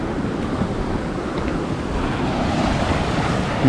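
Small waves breaking and washing up a sandy beach, with wind buffeting the microphone. In the last half-second a short low hum cuts in, louder than the surf.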